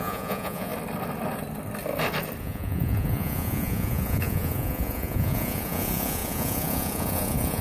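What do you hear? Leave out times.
Engine of a radio-controlled Sbach 342 model aircraft running at low throttle as the plane lands and rolls along the runway.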